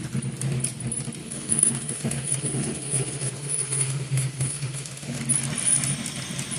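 HO-scale model train of tank cars rolling along the track: small metal wheels clicking and rattling over the rails over a steady low hum. It cuts off abruptly about six and a half seconds in.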